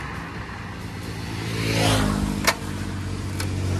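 Royal Enfield single-cylinder motorcycle engine being restarted after stalling, catching and running steadily from about two seconds in.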